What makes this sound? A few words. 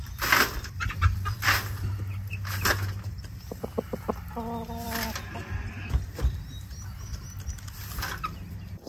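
rooster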